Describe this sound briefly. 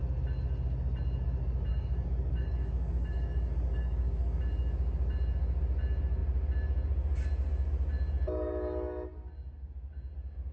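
Departing MBTA diesel passenger locomotive (an MPI HSP46) running loud as it accelerates past.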